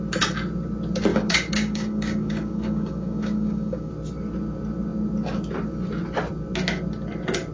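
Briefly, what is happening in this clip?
Irregular small metallic clicks and taps of a screwdriver and small wrench working the brake-cable nut at an electric scooter's front brake, a few of them sharper knocks, over a steady low hum.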